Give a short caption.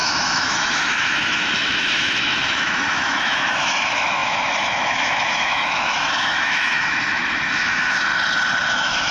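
Radio-controlled scale helicopter running at flight power: a loud, steady engine whine over rotor noise as it lifts off and flies around. The whine swoops down in pitch and back up several times in the later part.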